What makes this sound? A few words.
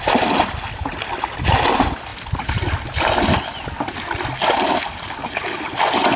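water bailing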